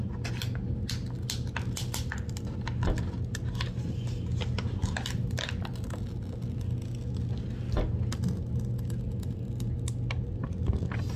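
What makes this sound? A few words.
plastic film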